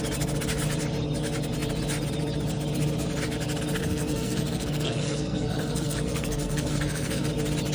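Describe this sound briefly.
Soft, faint strokes of a bristle paintbrush dabbing liquid onto a leather knife sheath, over a steady low hum.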